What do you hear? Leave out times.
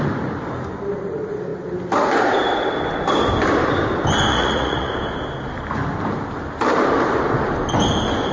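Squash rally.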